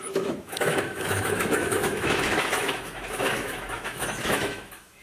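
Dense metallic rattling and scraping as a heavy engine block is shifted and manoeuvred by hand, loudest from about half a second in and dying away near the end.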